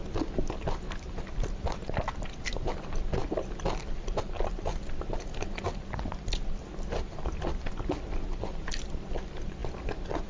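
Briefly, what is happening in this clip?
Close-up chewing of spicy raw-oyster salad with crisp vegetable strips: a steady run of crunchy bites and wet clicks.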